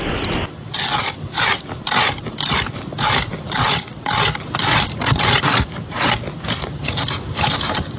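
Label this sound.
digging tool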